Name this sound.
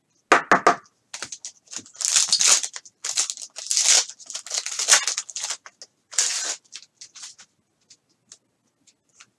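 foil wrapper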